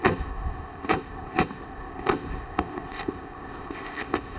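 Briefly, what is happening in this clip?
Kitchen knife slicing a cucumber on a wooden cutting board.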